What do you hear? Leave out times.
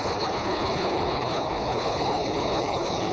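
Shallow river rushing over rocks and small rapids: a steady, even rush of water.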